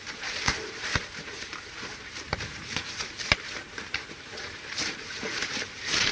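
Scuffle of two men fighting on dirt among dry brush: rustling and shuffling, with a few sharp knocks of blows or bodies hitting the ground in the first half.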